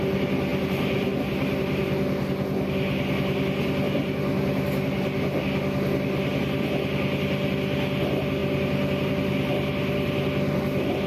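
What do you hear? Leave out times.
Diesel railcar (KRD diesel multiple unit) running steadily at speed, heard from inside the passenger car: a steady engine drone with several pitched tones, under a rushing hiss of the moving train.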